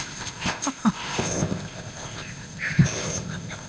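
A dog making short, repeated vocal sounds as it snaps and bites at a wheelbarrow's wheel, with one sharp, louder sound about three seconds in.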